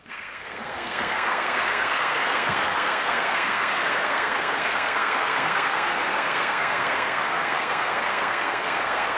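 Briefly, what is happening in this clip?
Audience applauding.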